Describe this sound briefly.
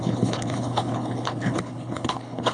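Small clicks and taps of a die-cast Hot Wheels flatbed hauler being handled, its detachable plastic bed knocking against the metal chassis as it is fitted back on.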